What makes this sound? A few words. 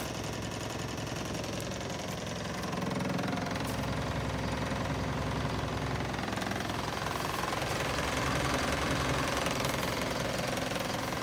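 truck engine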